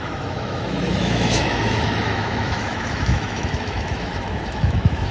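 Street traffic: a steady low rumble of road vehicles that swells as a car passes about a second in, with a few short low thumps near the end.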